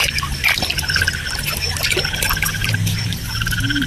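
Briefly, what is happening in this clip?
Frogs calling in a pulsing chorus over a steady chirring of night insects around shallow water.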